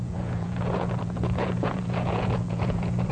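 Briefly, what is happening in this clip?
A sheet of paper being handled, crinkling and rustling in quick irregular crackles, over a steady low electrical hum.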